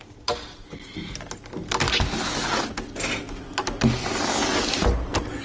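Wooden-framed window being opened by hand: a few knocks and a scraping slide as it is worked open, with the loudest thump about four and a half seconds in.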